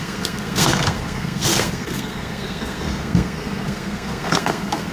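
Plastic wrapping rustling and cardboard scraping as a wrapped tripod is slid out of its box, two swishes in the first two seconds, then one sharp knock a little past three seconds and a few light clicks near the end.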